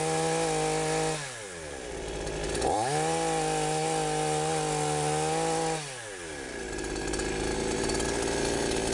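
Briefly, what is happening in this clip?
Two-stroke chainsaw with a freshly sharpened chain cutting into a log. It is revved to full throttle again and again, and its note falls back toward idle between runs.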